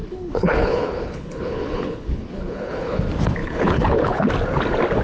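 Handling noise of a spinning rod's cork grip and reel rubbing against the camera, with a sharp knock about half a second in, over the slosh of river water around a wading angler.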